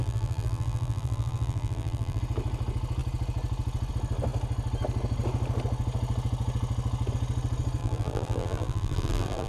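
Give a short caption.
Motorcycle engine running as the bike picks its way down a rough, rocky trail.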